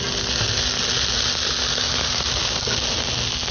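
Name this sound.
griddle sizzle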